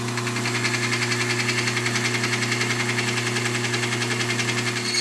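A 30-micron diamond belt on a 1-inch belt sander grinds a carbide saw tooth over the steady hum of the sander's motor. A rapid, regular knocking runs through the grinding: the thick taped joint in the belt bumping past the tooth. A brief thin whine comes near the end.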